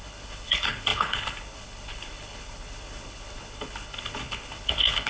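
Typing on a computer keyboard: slow, irregular keystrokes, with short bunches of quick key presses about half a second in and again near the end.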